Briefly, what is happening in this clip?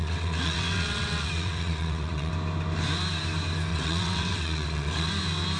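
Heavy engine running steadily at constant speed.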